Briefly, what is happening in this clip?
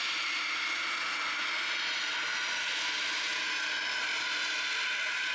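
Boeing 747-400's four turbofan engines at takeoff power.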